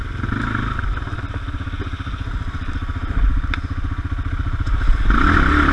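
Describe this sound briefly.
Adly 300S quad's single-cylinder four-stroke engine running under way on a dirt trail, revving up and down with the throttle.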